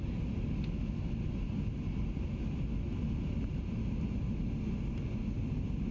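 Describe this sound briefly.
Airliner in flight heard from inside: engines and rushing air make a steady low rumble, with faint steady tones above it.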